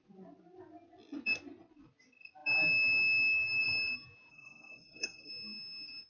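Multimeter continuity beeper sounding a steady high beep, loud for about a second and a half and then softer, after a couple of short chirps as the probe finds its contact. The beep shows continuity between the USB charging port's middle (ID) pin and the pins of the laptop's EC chip.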